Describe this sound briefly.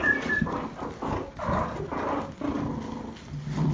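Maltese puppies playing.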